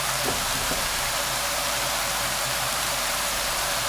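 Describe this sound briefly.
Diced leek, carrot and button mushrooms sizzling steadily in a stainless steel sauté pan.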